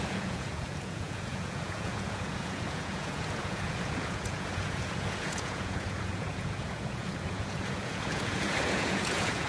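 Sea surf washing onto a pebble beach, a steady rush with wind on the microphone, swelling briefly near the end.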